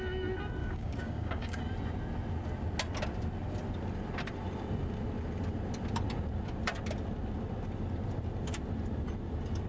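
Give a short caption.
Mitsubishi SUV driving on a gravel track, heard from inside the cabin: a steady low rumble of engine and tyres, with scattered sharp clicks and rattles.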